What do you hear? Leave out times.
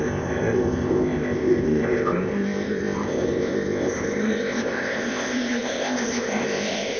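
Turbocharged Cummins diesel in a Dodge Ram pulling truck running flat out under the load of the sled, its pitch climbing slowly and holding.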